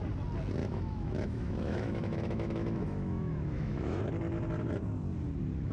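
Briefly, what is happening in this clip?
Several stationary motorcycle and scooter engines running and being revved. Steady idle in the first part.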